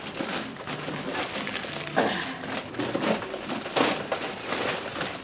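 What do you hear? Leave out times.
Bubble wrap and plastic packaging crinkling and rustling in irregular crackles as it is handled and pulled off a box.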